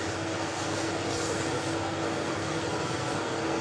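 A steady mechanical hum with one constant low tone, like a running fan or motor, and faint rustling of a thin plastic bag being handled.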